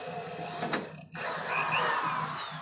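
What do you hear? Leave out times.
Variable-speed cordless drill with a small bit boring into the steel floor of a truck battery box, its motor whining steadily.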